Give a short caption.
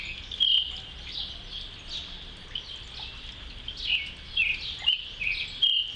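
Creamy-bellied thrush (Turdus amaurochalinus) singing.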